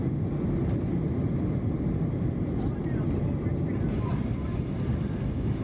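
Steady low roar inside a jet airliner's cabin in flight, the engine and airflow noise heard from a passenger seat, with faint voices under it.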